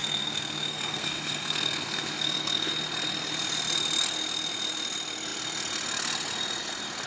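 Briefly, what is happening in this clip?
Engine of a homemade tracked rice harvester running.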